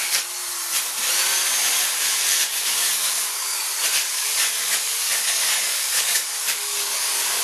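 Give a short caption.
Steady whirring hiss of an electric power tool running, with a faint wavering hum underneath and a few light clicks.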